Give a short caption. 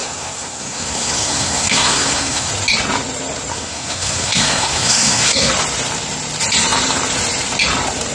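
Fried noodles sizzling in a metal wok while a metal spatula tosses them, scraping and clanking against the pan again and again at an uneven pace.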